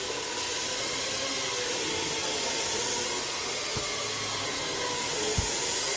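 Steady, fairly loud rushing hiss of air-moving machinery, like a blower or extractor running, with two light knocks about three and a half and five seconds in.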